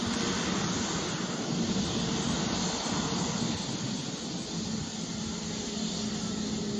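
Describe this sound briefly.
Jet engine noise from an Airbus A320neo's CFM LEAP-1A turbofans as the airliner rolls along the runway.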